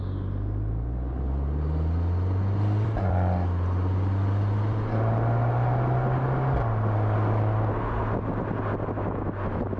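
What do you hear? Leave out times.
VW Golf 8 R's turbocharged 2.0-litre four-cylinder heard at its Akrapovič exhaust tailpipes while driving in Normal mode.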